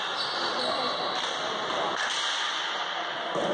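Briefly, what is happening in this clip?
Ball hockey play in an echoing sports hall: sticks and the ball clacking against each other and the hard floor in scattered sharp clicks, with brief high squeaks of trainers and players' shouts mixed in.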